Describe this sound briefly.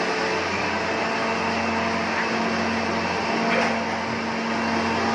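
Steady mechanical hum and hiss of room ventilation in a large kitchen, with a faint clink or two of utensils.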